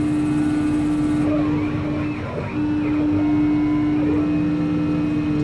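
CNC lathe turning the outer contour of a drive-shaft blank: a steady machine hum that drops out briefly about two and a half seconds in, over the noise of the cut.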